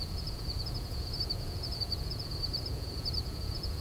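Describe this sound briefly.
Steady, rapidly pulsing high-pitched trill of insects in the brush.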